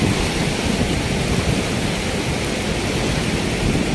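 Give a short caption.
Ocean surf washing steadily up a sandy beach, with wind buffeting the microphone.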